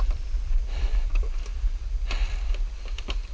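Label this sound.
breathing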